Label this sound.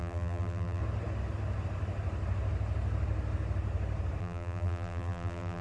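log truck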